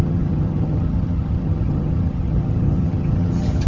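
Steady low electrical hum over faint room tone, with a faint brief hiss near the end.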